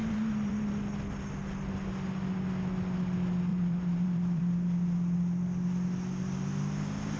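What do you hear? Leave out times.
Yamaha R1 inline-four sport-bike engine heard onboard at speed, its note climbing and dropping as the bike accelerates, shifts and slows for corners.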